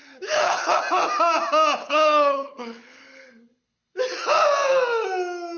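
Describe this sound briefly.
A girl laughing in two long bursts of quick, high-pitched pulses.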